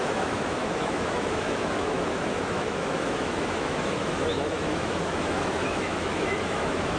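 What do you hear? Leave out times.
Steady, loud rushing background noise of a busy airport terminal hall, even throughout, with faint voices in it.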